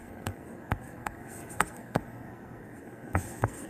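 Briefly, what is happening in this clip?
Light taps on a tablet touchscreen while drawing.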